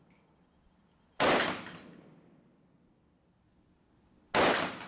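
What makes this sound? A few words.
rifle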